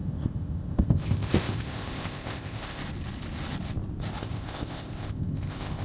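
Thin plastic bag of flour crinkling and rustling as it is handled and opened, starting about half a second in, with two short pauses.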